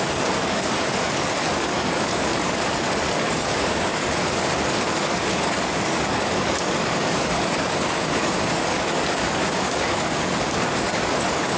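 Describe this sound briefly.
Heavy rain falling steadily on banana plants and grass, an even, unbroken hiss.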